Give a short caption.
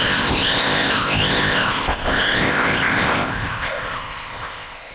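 Handheld power drill running in several stretches, its pitch rising and falling as it speeds up and slows, with scattered knocks and clicks between the runs.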